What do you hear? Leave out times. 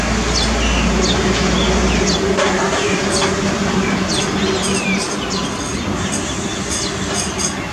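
Outdoor background of birds chirping: many short, high chirps falling in pitch, scattered throughout, over a steady low hum.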